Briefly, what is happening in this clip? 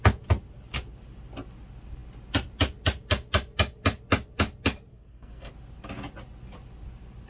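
Hammer striking a flat pry tool wedged between an RV refrigerator's frame and its cabinet, to break the stuck fridge loose.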